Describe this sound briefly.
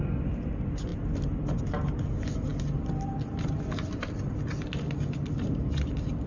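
A sheet of paper being folded and creased by hand into a paper airplane, with scattered crisp crackles and clicks of the paper over a steady low hum.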